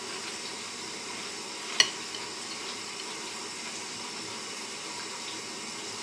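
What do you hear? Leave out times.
Knife clicking against a ceramic plate while cooked beef is cut.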